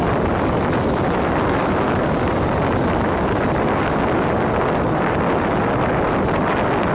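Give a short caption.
Steady, loud wind noise on the microphone over rough sea, mixed with the outboard engines of an RNLI inshore lifeboat under way.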